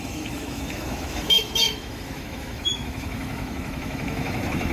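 Road traffic with engines running, and two short vehicle horn toots in quick succession about one and a half seconds in, followed by a brief high beep just before three seconds. The traffic noise grows louder toward the end.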